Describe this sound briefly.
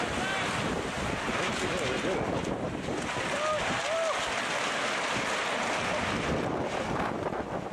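Wind buffeting the microphone, a steady rushing noise.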